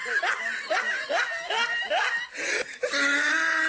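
Laughter: a run of short snickering bursts, about three a second, then a long drawn-out note about three seconds in.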